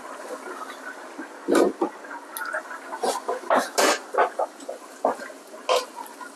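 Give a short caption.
A wooden spoon stirring a pot of chunky vegetable stew, with irregular knocks and scrapes of the spoon against the metal pot among the wet vegetable pieces.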